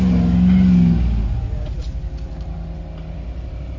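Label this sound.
engine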